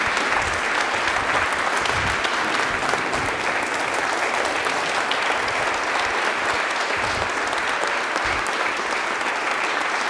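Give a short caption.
Audience applauding steadily.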